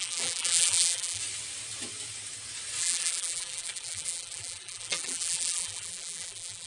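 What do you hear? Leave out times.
Stir-fried beef, onion and tomato sizzling in a hot wok. The sizzle swells with each scrape of a spatula and slowly dies away as the food is scraped out into a rice cooker's inner pot. A few sharp clicks come from the spatula knocking against the pans.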